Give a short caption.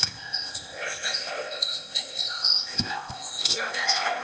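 A basketball bouncing on a wooden gym court during play, with players' and spectators' voices throughout, echoing in the large hall.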